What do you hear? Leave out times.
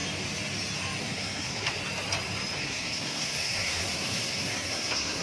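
Coffee roaster's cooling-bin fan and stirring arm running steadily, a steady rushing noise with a thin high whine that drifts slightly in pitch. Roasted coffee beans spill through the discharge chute into a metal tray, with a few sharp clicks.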